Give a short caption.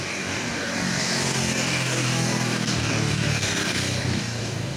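A motor vehicle passing by.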